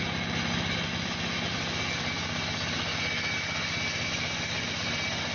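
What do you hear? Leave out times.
Sawmill band saw running steadily while a log slab is pushed through its vertical blade and sawn into a board.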